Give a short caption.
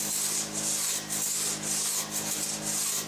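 A one-man crosscut saw being pulled back and forth through a large log.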